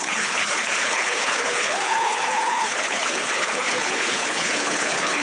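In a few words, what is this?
applause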